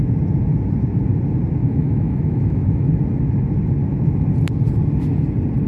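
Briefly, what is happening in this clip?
Airliner cabin noise on the landing approach: a steady, deep rumble of engines and airflow heard from inside the cabin.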